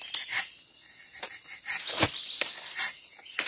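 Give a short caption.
Scraping and rustling in short bursts.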